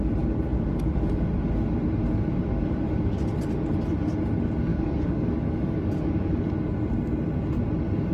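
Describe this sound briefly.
Boeing 737-800's CFM56 jet engines running steadily, heard inside the cabin as a constant noise with a hum of several steady tones.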